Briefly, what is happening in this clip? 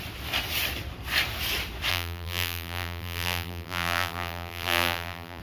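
Brooms sweeping leaf litter across the ground.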